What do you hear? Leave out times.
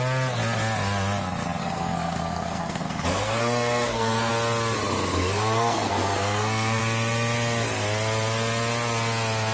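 Large two-stroke chainsaw ripping lengthwise through pelawi wood to cut boards.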